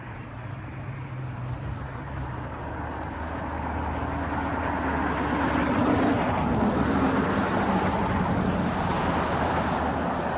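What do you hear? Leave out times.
Road traffic.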